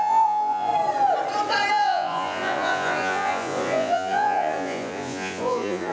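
Women's voices calling out a cheer in long, drawn-out notes that rise, hold and fall, the longest just over a second near the start and a shorter one past the middle.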